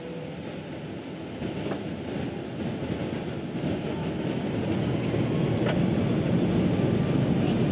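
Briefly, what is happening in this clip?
Boeing 777-300's twin jet engines, heard from inside the cabin over the wing, spooling up to takeoff thrust.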